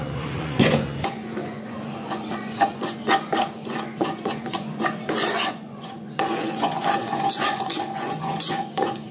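Slotted steel spatula scraping around a kadhai as spices are stirred in ghee, many quick scraping strokes several to a second, roasting the masala on a slow flame.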